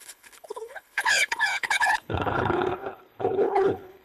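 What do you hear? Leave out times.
Girls' voices altered by a laptop voice-changing effect: high, pitched-up wordless calls in about five separate bursts, the last two lower and garbled.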